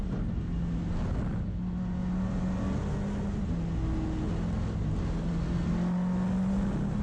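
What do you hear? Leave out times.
Opel Kadett race car engine heard from inside the cabin under hard racing, its pitch climbing and falling back again and again through gear changes and lifts.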